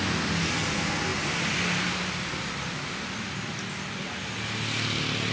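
Road traffic passing: a steady engine hum with road noise, dipping in the middle and swelling again near the end as another vehicle goes by.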